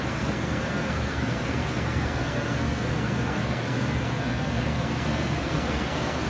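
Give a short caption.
Several water-damage restoration air movers and dehumidifiers running together: a steady rush of blown air with a low hum underneath.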